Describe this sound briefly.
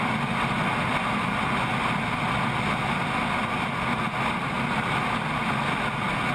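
Steady, loud rushing of air and jet engine noise beneath a Boeing 777 in flight on descent, with its main landing gear extended.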